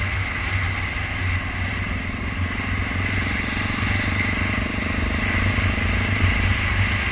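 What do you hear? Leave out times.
2012 BMW G650GS Sertao's single-cylinder engine running at steady cruising speed on a dirt road, with wind and road noise over it. The engine note rises and falls a little as the rider works the throttle.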